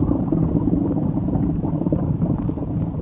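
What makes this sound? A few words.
underwater ambience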